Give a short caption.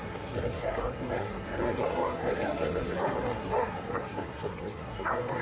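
Caged jilguero (saffron finch) singing in short, faint, high chirps and notes over crowd chatter.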